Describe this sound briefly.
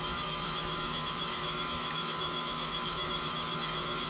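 KitchenAid Classic Plus stand mixer running steadily at low speed, its wire whisk beating eggs and heavy cream in a stainless steel bowl.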